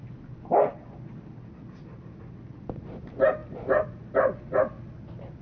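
A dog barking while the dogs play: one bark about half a second in, then four quick barks, about two a second, near the end.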